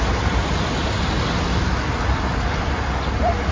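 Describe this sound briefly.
Street traffic.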